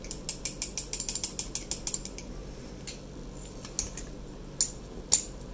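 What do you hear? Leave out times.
Butterfly knife (balisong, a Glidr Sahara clone) being flipped: scattered clicks as the handles knock together and swing on their pivots.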